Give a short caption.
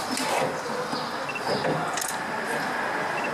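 Scattered knocks and clatter as a car radiator with plastic tanks is gripped and moved by gloved hands.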